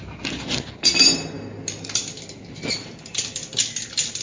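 Metallic clinks and ticks of a hand tool working a brass fitting on a water pipe, with one louder ringing clink about a second in and quicker small ticks near the end.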